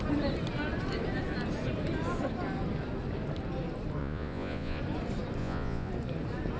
Louvain La Neuve, Place Rabelais
At night, bars and restaurants, laid back atmosphere.
Ottignies-Louvain-la-Neuve, Belgium, 25 May 2011